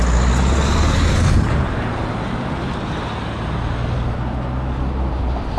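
Road traffic: a motor vehicle passes close by, loudest about a second in, then fades into a steady low traffic rumble.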